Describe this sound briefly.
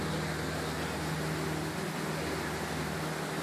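Motorboat engine running steadily under way, a constant low hum over the rush of the churning wake and wind.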